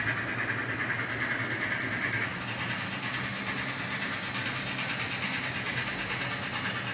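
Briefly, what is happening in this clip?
Model steam locomotive's Tsunami sound decoder playing steam running sounds through its small onboard speaker, mixed with the model's wheels and cars rolling on the track.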